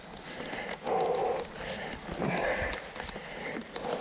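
Mountain biker breathing hard while climbing, with two loud heavy breaths about a second and a half apart and fainter breaths between. Short clicks and rattles of the bike going over roots sound through it.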